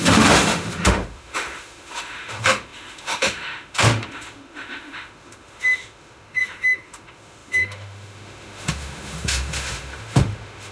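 Knocks and clatter of containers being handled, then four short beeps from a microwave oven's keypad about five and a half seconds in, after which the microwave starts up with a steady low hum.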